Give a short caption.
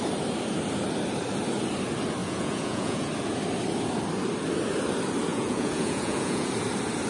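Water rushing and churning steadily as it pours out through the open gates of a river sluice.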